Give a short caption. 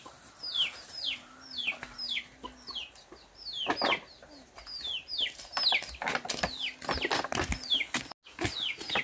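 Chicks peeping over and over, each call a short, quickly falling high note, with a few knocks and rustles of handling in between.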